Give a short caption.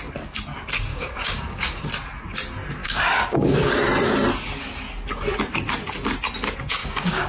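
Two people slurping hot-and-sour sweet potato noodles and their broth from bowls.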